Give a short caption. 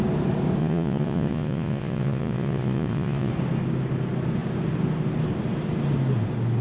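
Ford Focus RS Mk2's 2.5-litre turbocharged five-cylinder engine under way.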